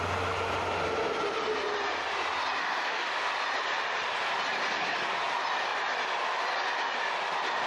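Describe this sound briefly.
SNCF CC 72100-class diesel locomotive (CC 72186) approaching with its engine running and growing steadily louder.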